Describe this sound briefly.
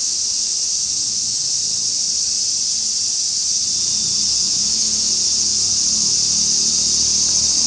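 Insects droning steadily in one even, high-pitched band.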